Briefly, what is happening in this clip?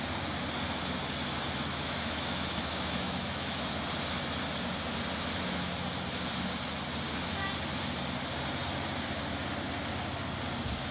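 Terex RH170 hydraulic front shovel running under load: a steady, loud diesel engine drone with its hydraulics working as the bucket swings and digs.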